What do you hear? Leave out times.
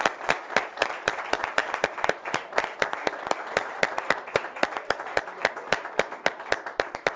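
Audience applauding.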